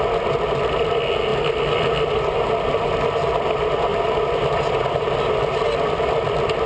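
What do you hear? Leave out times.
Steady wind rush on the microphone of a camera mounted on a moving road bike, mixed with tyre noise from the road; the level stays even throughout.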